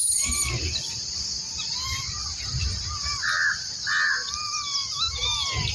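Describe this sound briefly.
Birds chirping.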